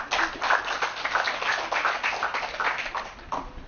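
Audience applauding: many hands clapping irregularly, thinning out near the end.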